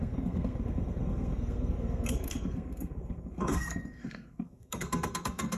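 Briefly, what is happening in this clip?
Casablanca Lady Delta ceiling fan running with its blades spinning.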